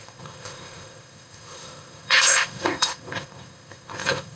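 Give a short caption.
Steel frame parts of a t-shirt heat press clanking and scraping against each other as they are handled during dismantling.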